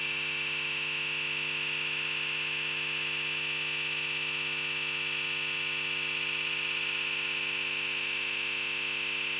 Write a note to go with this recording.
electric field captured with ElectroSluch3